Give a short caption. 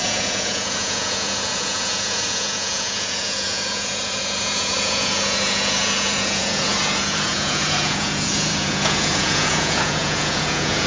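Steady hiss of a gas cutting torch cutting through steel, over the steady hum of an idling diesel engine.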